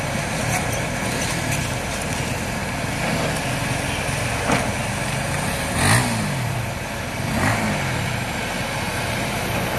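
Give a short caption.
Heavy earthmoving machinery, a crawler excavator among it, running with a steady diesel rumble, broken by several sharp metallic clanks spread through.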